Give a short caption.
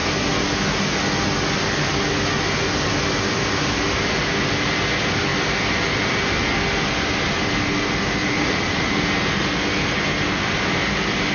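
Automated panel storage system running.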